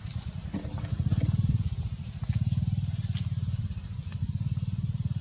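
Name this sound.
engine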